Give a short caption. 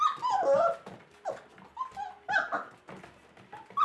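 Five-week-old Gordon setter puppies at play.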